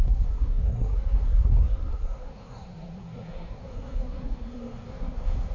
São Félix, BA, Brasil - Sinos
Sinos da Igreja na Praça José Ramos...Gravado com Tascam DR-40.
Paulo Vitor